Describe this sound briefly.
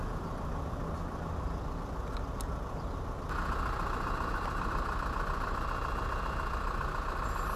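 Steady low hum and rumble of the moored cruise ship Riviera's onboard machinery and ventilation.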